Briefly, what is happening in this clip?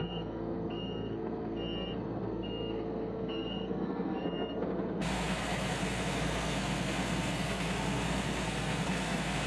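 Takeuchi TB216 mini excavator's small diesel engine running.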